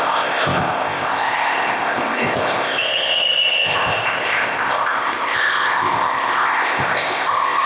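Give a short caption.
Busy indoor volleyball hall: volleyballs being struck and bouncing on the courts, with a constant hubbub of players' and spectators' voices echoing in the large room. Several short, high referee whistle blasts sound at intervals.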